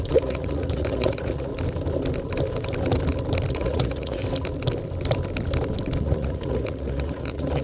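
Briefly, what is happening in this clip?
Bicycle climbing slowly over rough cobblestones: a steady rattling rumble with frequent sharp knocks as the wheels hit the stones.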